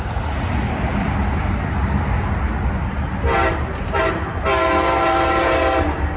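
Horn of an Amtrak ALC-42 locomotive leading the approaching Coast Starlight: two short blasts a little past halfway, then a longer blast of over a second, over a steady low rumble.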